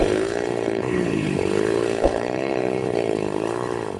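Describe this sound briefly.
Suzuki GN125's air-cooled single-cylinder four-stroke engine revving up and down repeatedly as the motorcycle power-slides through turns on dirt.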